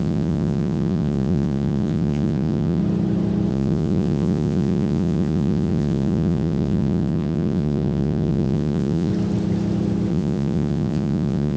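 Fishing boat's engine running steadily, a constant hum with a few faint clicks from deck work.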